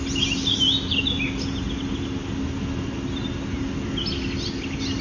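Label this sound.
bird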